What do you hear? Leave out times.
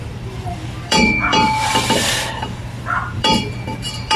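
Metal hand tools clinking and knocking against metal parts under the van. The clinks are sharp and irregular, some in quick clusters, and each rings briefly.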